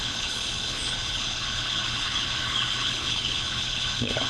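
Steady background hum and hiss with no distinct event, and one short pitched sound near the end.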